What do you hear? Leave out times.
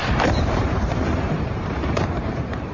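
Airstrike explosion.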